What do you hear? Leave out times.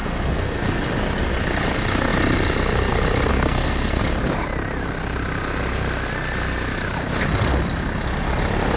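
Wind rushing and buffeting over the camera microphone in flight under a paraglider, a steady deep rumble that swells and fades in gusts.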